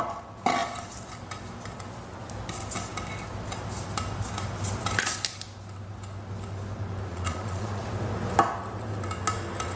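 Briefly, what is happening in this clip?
Handling sounds of a rubber gasket being pressed by gloved hands into the groove of a plastic pool-pump seal plate: scattered light clicks and knocks, with a faint steady low hum underneath.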